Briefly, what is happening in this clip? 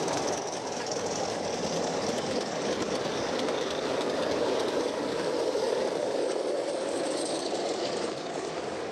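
Gauge 1 model train running on a garden railway.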